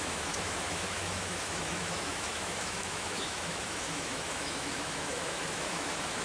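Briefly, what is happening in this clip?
Steady rain falling.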